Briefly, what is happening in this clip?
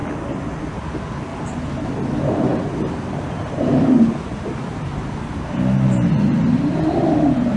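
Steady rush of water falling over rocks in a water feature.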